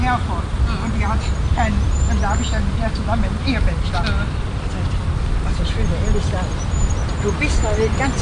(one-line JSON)
{"title": "mettmann, friedhof lindenheide", "date": "2008-06-16 17:08:00", "description": "friedhof, nachmittags, vogelstimmen, leichter wind, gespräche von grabbesuchern, im hintergrund strassenverkehr\nA graveyard in the early afternoon, birds, a mellow wind, conversation of passing bye, surviving dependants. In the distance the sound of traffic\nproject:resonanzen - neanderland - soundmap nrw\nproject: social ambiences/ listen to the people - in & outdoor nearfield recordings", "latitude": "51.26", "longitude": "7.00", "altitude": "164", "timezone": "Europe/Berlin"}